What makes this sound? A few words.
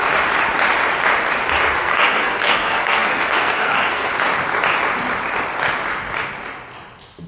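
audience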